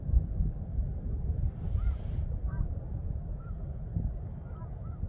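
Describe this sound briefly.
Distant snow geese calling.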